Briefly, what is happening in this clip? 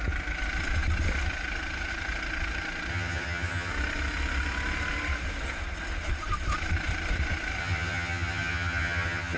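Go-kart engine running hard on track, its pitch drifting up and down through the corners, over heavy wind rumble on the onboard microphone.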